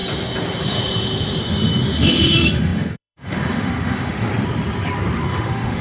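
A vehicle horn sounds, held for about three seconds over road traffic noise. After a short break, puris sizzle as they fry in a kadhai of hot oil, with traffic in the background.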